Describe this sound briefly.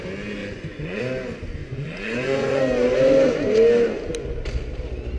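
Snowmobile engines revving hard and unevenly as sleds climb a steep snowy hill, the pitch rising and falling over and over.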